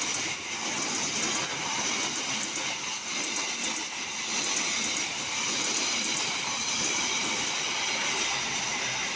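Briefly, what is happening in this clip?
Passenger train coaches passing close by at speed, with the steady rumble and rattle of wheels on the rails.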